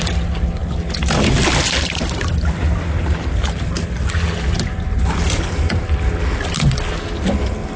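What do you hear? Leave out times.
Sharp knocks and thumps against a small boat's hull and gunwale as a big catfish is handled alongside with a gaff and line, over a steady low hum. About five knocks.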